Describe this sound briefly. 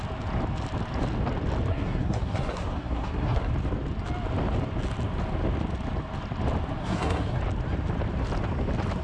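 Wind rushing over a race bicycle's onboard camera microphone at speed, a steady low buffeting. It is scattered with sharp clicks and knocks, and a faint steady whine runs underneath.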